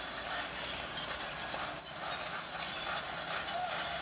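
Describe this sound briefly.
Shantui SD22 crawler bulldozer working: its diesel engine runs steadily under the squeal and clank of its steel tracks as it pushes dirt.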